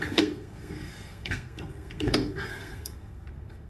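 Scattered metal clicks and clinks of a chuck key and the jaws of a stopped lathe's three-jaw chuck being worked by hand, a handful of separate knocks with the loudest a little past two seconds in.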